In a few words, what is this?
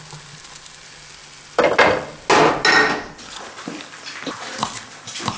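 frying eggs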